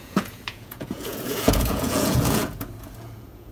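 Boxed die-cast collectible cars being handled: a few light clicks, then about a second of scraping and rustling of cardboard and plastic packaging, loudest about one and a half seconds in.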